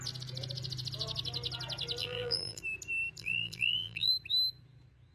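Domestic canary singing: a fast rolling trill, then a run of separate rising chirps, stopping about four and a half seconds in.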